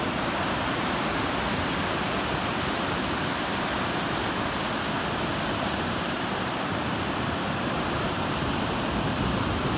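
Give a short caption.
Ocean surf washing in on a sandy beach.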